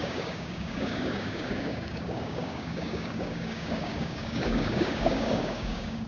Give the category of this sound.
Soundscapes > Nature